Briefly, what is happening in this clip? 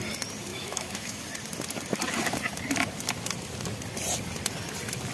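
Small open wood fire crackling, with scattered sharp snaps at irregular times over a steady faint hiss.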